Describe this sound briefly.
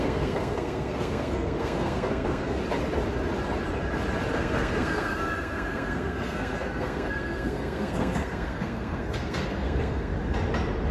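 New York City subway train running along the track through the station, wheels clattering over the rail joints.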